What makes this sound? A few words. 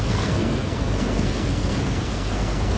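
freight train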